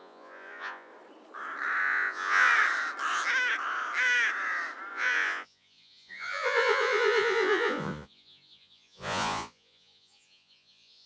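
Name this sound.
horse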